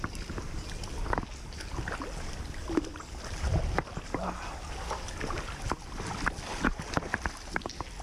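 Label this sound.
river water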